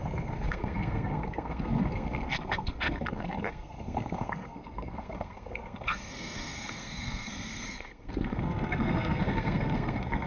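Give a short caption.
Scuba diver breathing through a regulator, heard through an underwater camera housing.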